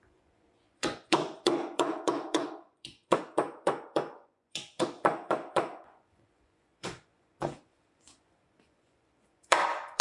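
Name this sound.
mallet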